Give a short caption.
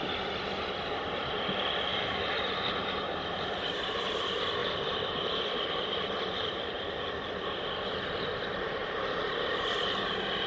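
Heavy diesel engines running steadily, a continuous mechanical din with wavering high tones over it.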